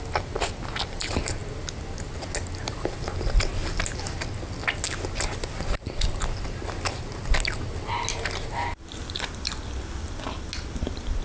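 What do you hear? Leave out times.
Close-miked eating sounds: biting and chewing crunchy fried food, with many sharp, irregular crunches.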